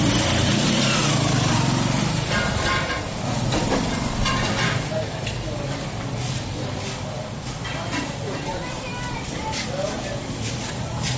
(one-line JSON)
{"title": "Bénin, Cotonou - Bénin-Cotonou-Zemsinthestreet", "date": "2018-12-06 11:54:00", "description": "We hope there will be many more!", "latitude": "6.36", "longitude": "2.40", "altitude": "8", "timezone": "Africa/Porto-Novo"}